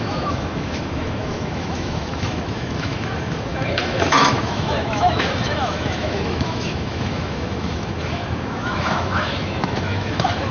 Soundscapes > Urban
Volleybal at park
Young people playing volleyball at Seward Park, they kept failing at spiking but were clearly having fun.
park, field, recording